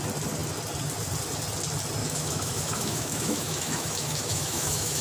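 Chopped cabbage sizzling and crackling as it fries in melted butter in a steel wok over a gas flame: a steady hiss that grows a little louder near the end.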